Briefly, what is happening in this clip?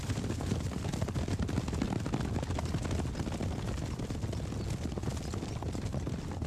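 A herd of Nokota horses galloping.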